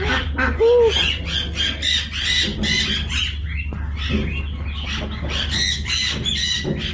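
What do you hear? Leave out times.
Birds in an aviary squawking and chirping in clusters of short, quickly repeated high calls, over a steady low hum.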